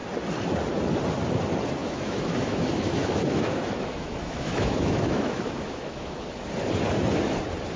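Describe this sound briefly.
Ocean surf breaking on a beach.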